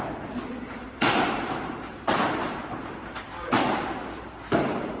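Padel rally: the ball popping sharply off rackets and glass walls four times, about a second apart, each hit echoing briefly in the hall.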